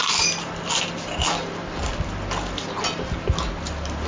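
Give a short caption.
Black ghost pepper potato chips crunching as they are bitten and chewed close to the microphone.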